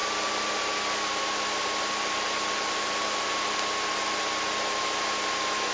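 Steady hiss of the aircraft's intercom and radio audio line, with a thin steady tone riding on it that sags very slightly in pitch.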